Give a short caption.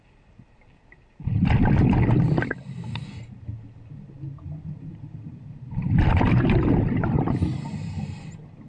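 Scuba diver breathing out through the regulator.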